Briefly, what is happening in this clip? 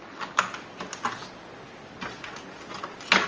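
Irregular small clicks and taps of laptop parts and small tools being handled during disassembly of an ASUS G73.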